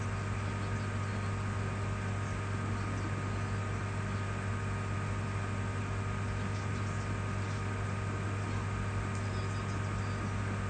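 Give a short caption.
Steady low hum with a few faint constant tones above it and a light hiss, unchanging throughout: background room and equipment noise.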